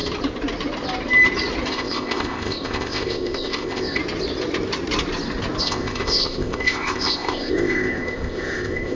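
Birds calling, with short high chirps scattered throughout over a steady lower fluttering sound.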